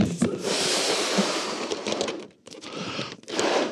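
A man blowing hard into a rubber balloon to inflate it close to bursting: one long forceful blow lasting about two seconds, then a pause and shorter breaths.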